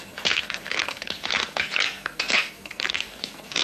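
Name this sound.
chewing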